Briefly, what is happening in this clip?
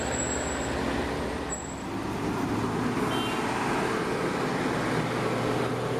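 Truck engines and road traffic.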